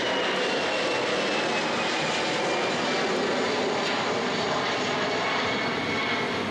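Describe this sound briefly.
Airbus A320's twin jet engines as it climbs out overhead after takeoff.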